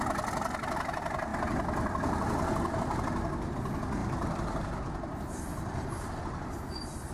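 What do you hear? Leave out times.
Class 37 diesel locomotive running as it hauls a test train.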